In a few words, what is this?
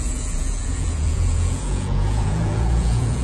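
spray can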